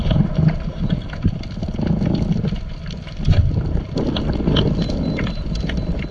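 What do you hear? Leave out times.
Water heard underwater: a steady low rumble with faint scattered clicks.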